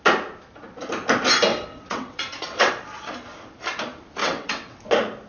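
Steel carriage and angle-iron brace of a home-built CNC router gantry being pushed and pulled by hand: a run of irregular metallic clunks and rattles, about a dozen knocks, as the carriage is tested for play.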